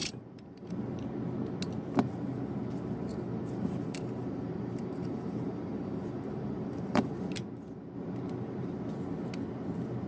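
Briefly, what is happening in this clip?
Pliers clicking and snapping against the crimped metal tabs of a pressed-steel Tonka toy truck body as they are pried open to take it apart: a dozen or so sharp metallic clicks spaced irregularly, over a steady low hum.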